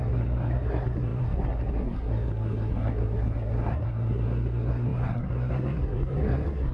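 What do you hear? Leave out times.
BMW R1200GS Adventure's flat-twin boxer engine running while riding.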